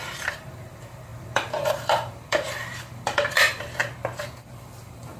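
A metal spoon scraping and knocking against the inside of a blender jar to clear out thick sauce, in several short scrapes and clinks, the sharpest about three and a half seconds in.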